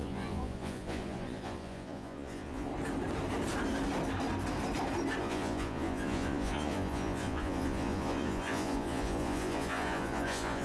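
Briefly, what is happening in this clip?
Running noise inside a moving passenger railway coach: steady rumble and rattle of the car body with wheels clattering over the rails.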